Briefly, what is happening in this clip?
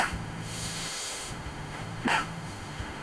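A person coughing.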